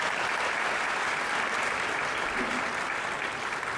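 Audience applauding, the clapping loudest at the start and slowly easing off.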